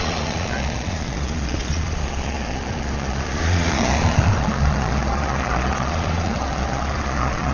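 Road traffic going by, with one car passing about halfway through, its noise swelling and fading.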